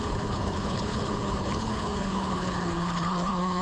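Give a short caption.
Shifter kart's Honda CR125 two-stroke engine heard onboard, running hard.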